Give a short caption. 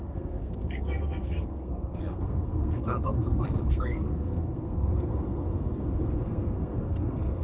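Steady low road and tyre rumble inside a Toyota car's cabin at highway speed on wet pavement, with scattered short ticks and knocks through it.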